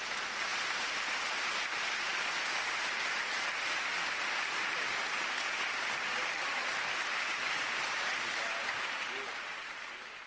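Large audience applauding steadily, the clapping dying away near the end.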